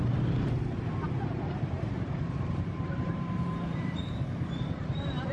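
Road traffic: a steady low rumble of passing motorcycles and cars.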